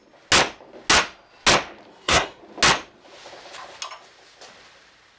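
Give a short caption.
Mallet driving a pin into the cast-steel lower door hinge of a 1967 Mustang.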